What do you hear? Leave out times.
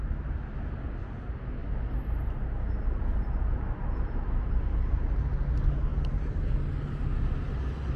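Steady road traffic noise: the rumble and tyre hiss of passing cars.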